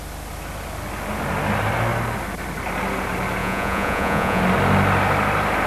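Engine of a vintage car running as it drives closer along a street, growing louder from about half a second in.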